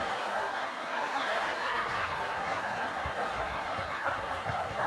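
Several people laughing and snickering at once, a dense continuous sound of overlapping voices.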